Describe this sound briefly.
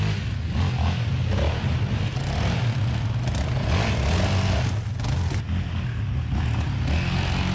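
Yamaha Raptor 700 sport ATVs' single-cylinder four-stroke engines revving and accelerating along a dirt trail, rising and falling in level as the quads go by.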